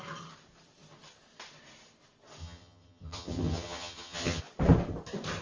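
A rolled rug runner and its paper label being handled, rustling and crinkling. About four and a half seconds in, a thump as the rolled rug is set down on the floor, amid more rustling.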